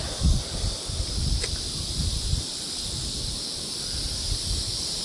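Outdoor pond-side ambience: wind gusting on the microphone in uneven low rumbles, over a steady high-pitched insect chorus.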